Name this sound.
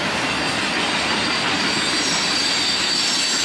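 freight train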